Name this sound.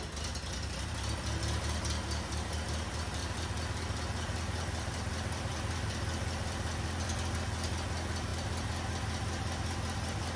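engine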